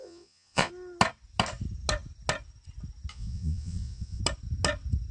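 Sharp blows of a tool chopping or hammering bamboo, about eight strikes at uneven intervals starting about half a second in, with a steady high-pitched hum behind them.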